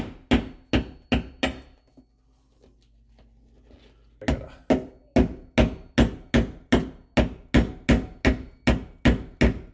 Sound effects > Objects / House appliances
TOOLHand-Samsung Galaxy Smartphone Hammer, Hammering A Nail, Pounding Nicholas Judy TDC
A hammer pounding and hammering a nail.
pound, nail, foley, Phone-recording, hammer